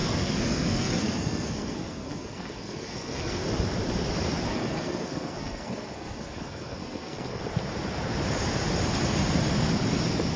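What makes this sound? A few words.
surf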